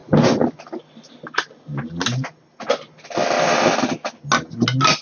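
Handling noise of objects being picked up and set down: irregular clicks and knocks, with a brief scraping, rustling rush about three and a half seconds in.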